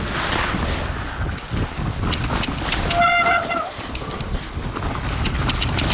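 Wind buffeting the microphone over the rumble of an electric mountain bike riding a snowy trail, with many small clicks and rattles from the bike and trail. A short beep-like tone with overtones sounds once, about three seconds in.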